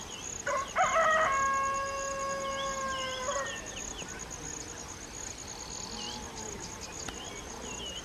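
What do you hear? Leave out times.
Outdoor background of insects buzzing in a steady high-pitched drone, with small birds chirping again and again.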